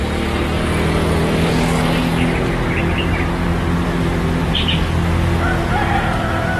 本福村, Hsiao Liouciou Island - Birds singing and Chicken sounds
Birds singing, Chicken sounds
Zoom H2n MS+XY
Pingtung County, Taiwan